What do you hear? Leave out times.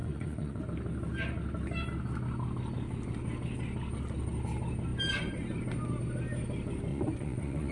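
Passenger boat's engine running at the jetty, a steady low drone, with scattered voices of people boarding.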